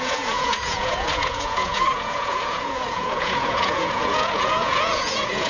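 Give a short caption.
Several electric RC racing boats of the NAVIGA ECO Expert class running flat out, a high motor-and-propeller whine from the pack whose pitch wavers up and down as the boats accelerate and turn around the buoys.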